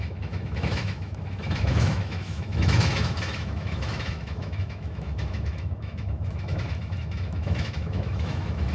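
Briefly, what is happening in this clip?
City bus in motion, heard from inside: a steady low rumble of engine and road.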